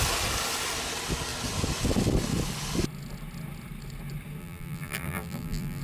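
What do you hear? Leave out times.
Jeep Grand Cherokee WK2 driving through mud ruts.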